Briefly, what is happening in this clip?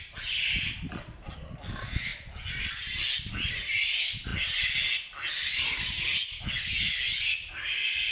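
Piglet squealing loudly and almost without pause while held for an iron injection.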